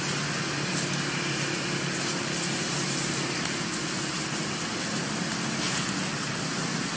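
Steady, even background hiss with no clear source, plus one short faint click about three seconds in.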